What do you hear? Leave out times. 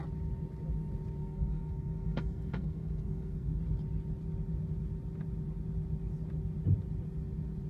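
Cabin noise of an Airbus A320 taxiing after landing: a steady low rumble with a constant hum, the engines at idle.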